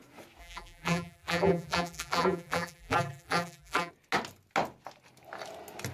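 Steel rock pick striking a rock face of sulfide ore in quick, even blows, about fifteen at some four a second, starting about a second in. A piece of ore is being chipped loose as a sample.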